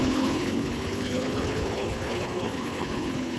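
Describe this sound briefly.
Ford Mustang GT's 5.0 Coyote V8 revving hard while spinning the rear tyres in a burnout.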